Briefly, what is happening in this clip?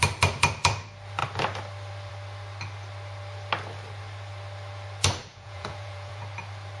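Hammer striking a steel drift to tap universal joint bearing caps into the yoke of a Land Rover Series front half shaft.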